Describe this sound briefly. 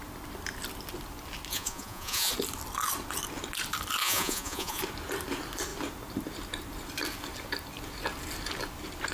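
Close-miked eating: biting and chewing wedges of a cheese quesadilla made with char-grilled flour tortillas.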